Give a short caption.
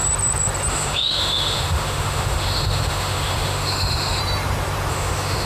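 Outdoor night ambience.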